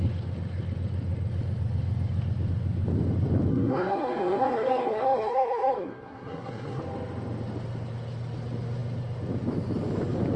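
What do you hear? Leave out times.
CSX GE Evolution Series diesel locomotives, with GEVO-12 engines, hauling a tank-car train.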